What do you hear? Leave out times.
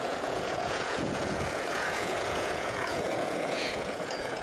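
Skateboard and kick-scooter wheels rolling on an asphalt street: a steady rough rolling hiss with scattered small clicks and knocks.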